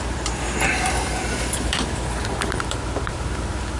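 Scattered light clicks and taps of hard objects being handled over a steady low room hum, a cluster about two to three seconds in and a sharper click near the end.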